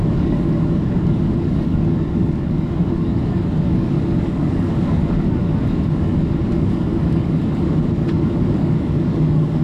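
Boeing 767-300 cabin noise during the descent: a steady low drone of engines and airflow heard inside the passenger cabin, with a constant low hum running through it.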